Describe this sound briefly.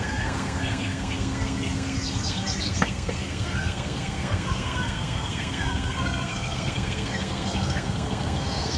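Wild birds calling in scrub woodland: many short chirps and brief whistled notes, some rising and falling.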